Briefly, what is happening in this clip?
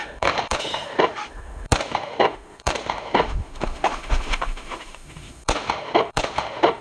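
Semi-automatic pistol fired at close range, shot after shot in quick pairs and short strings.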